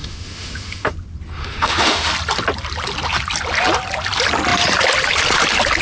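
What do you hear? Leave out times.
Water sloshing against a boat's hull over a low, steady rumble, with scattered small knocks.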